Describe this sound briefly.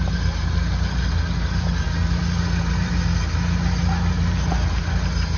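Suzuki 650 kg light truck's engine idling steadily.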